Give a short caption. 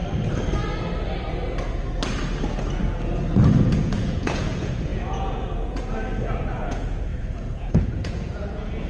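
Badminton rackets striking shuttlecocks again and again across several courts in a gym hall, with footfalls on the wooden floor and a few louder knocks, over the chatter of players' voices.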